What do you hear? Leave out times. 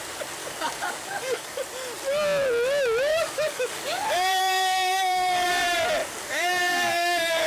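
Excited wordless shouting and yelling from a group of people.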